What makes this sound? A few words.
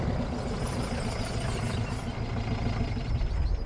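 footsteps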